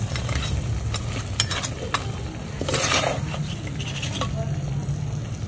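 A steel ladle stirring thick crab masala in a clay pot, scraping and clinking against the pot in short bursts, with the masala sizzling faintly in its oil. A steady low hum runs underneath.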